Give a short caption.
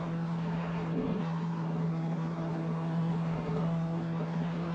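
A vehicle engine running at a constant speed.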